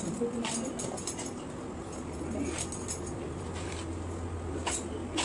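A vegetable being peeled against a bonti, the upright curved blade fixed to a floor board: about half a dozen short, sharp clicks and scrapes of the blade catching the skin, irregularly spaced.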